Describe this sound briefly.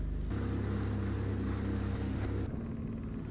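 Sea-Doo jet ski engine running under way, with water and wind rush.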